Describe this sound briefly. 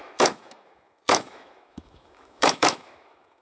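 Rapid semi-automatic fire from an AR-15-style rifle close to the microphone: about two dozen sharp shots, many in quick pairs, broken by short pauses between groups.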